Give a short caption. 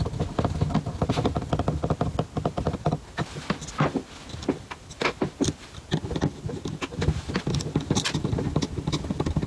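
Screwdriver driving small screws by hand into a small robot chassis's motor mounts: faint, irregular clicking and scraping, with a few sharper taps.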